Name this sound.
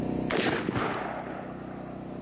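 rifle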